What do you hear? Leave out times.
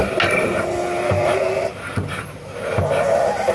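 Homemade exercise machine being worked against its 140-pound garage door spring, with creaking and squeaking from the spring and the sliding iron pipe handles. A few sharp clicks break in.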